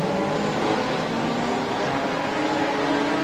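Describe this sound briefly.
Several race car engines running hard together, their overlapping notes rising and falling in pitch as the cars pass.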